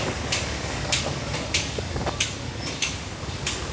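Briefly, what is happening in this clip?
Busy street traffic made mostly of motorbike and scooter engines running close by, a steady low rumble.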